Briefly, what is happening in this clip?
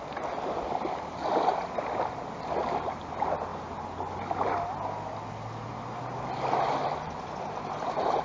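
Small waves lapping and sloshing in the shallows in irregular swells.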